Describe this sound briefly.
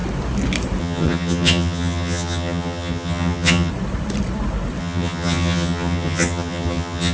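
A person chewing and smacking close to the microphone while eating braised chicken feet by hand: irregular wet mouth clicks and sucking sounds, a few sharper ones standing out. A steady low hum runs underneath.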